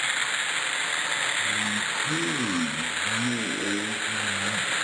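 Steady sizzling hiss of food frying in a pan, with a low voice talking under it from about two seconds in.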